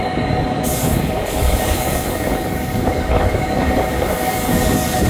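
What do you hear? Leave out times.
Rhaetian Railway train running through a curve, with steel wheels squealing on the rails in steady high tones over the rumble of the carriage. Air rushes past the open window.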